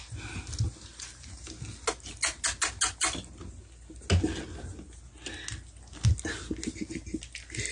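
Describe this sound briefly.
Three-week-old bully puppies shuffling and pattering about on a blanket.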